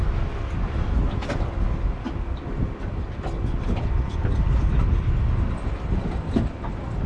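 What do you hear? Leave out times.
A panga running across choppy water: the outboard motor drones under a steady low rumble, and the hull knocks and slaps irregularly on the waves.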